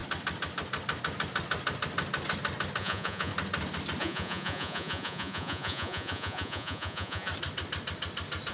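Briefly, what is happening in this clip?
Kubota 11.5 HP single-cylinder diesel engine of a small tracked rice combine harvester, running with a steady chug of evenly spaced firing beats.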